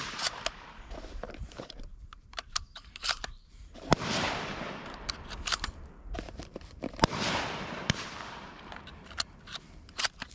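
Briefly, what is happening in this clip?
Benelli SuperNova Tactical 12-gauge pump-action shotgun firing.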